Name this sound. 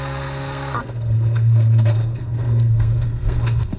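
outboard motor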